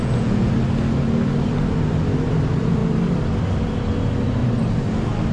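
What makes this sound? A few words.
road traffic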